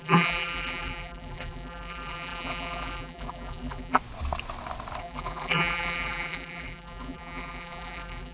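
Slow, noisy breathing close to the microphone: two breaths about five seconds apart, each starting sharply and followed by a softer, quieter breath.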